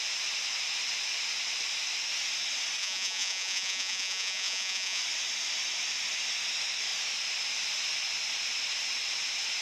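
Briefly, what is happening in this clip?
Loud, steady hiss of static noise.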